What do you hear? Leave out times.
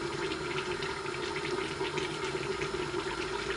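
Steady rushing of a lit gas burner under a covered iron karahi, with fine sizzling and crackling from the food cooking inside.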